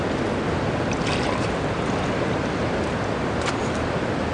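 Steady wash of ocean surf, with a couple of faint light clicks about a second in and again near the end.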